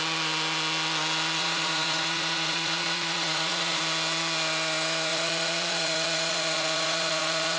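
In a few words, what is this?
chainsaw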